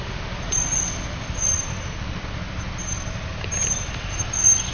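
Steady low rumble of road traffic idling at a red light, with a car and a motorbike waiting just ahead.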